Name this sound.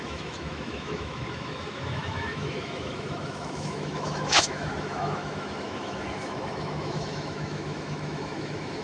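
vehicle engine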